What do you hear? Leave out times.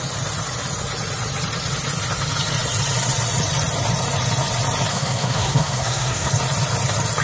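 Oat-breaded chicken fillet pieces frying in a tray of hot oil inside an oven: steady sizzling over a low steady hum.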